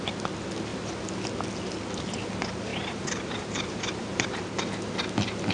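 Domestic cat grooming itself close up: an irregular run of small wet licking and nibbling clicks from its tongue and teeth working through its fur, over a faint steady low hum.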